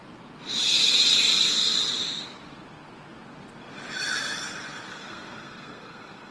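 Slow, deep breaths during a guided breathing exercise. A long breathy hiss starts about half a second in and lasts about two seconds, then a shorter, softer breath follows about three and a half seconds in.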